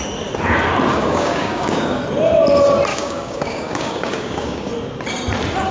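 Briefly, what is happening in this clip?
Echoing sports-hall ambience: indistinct voices talking across a large hall, with scattered sharp clicks and knocks.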